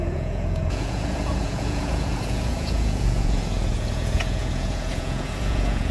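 Steady low rumble of a taxi driving, its engine and road noise heard from inside the car, with a few faint ticks and a short thump about five and a half seconds in.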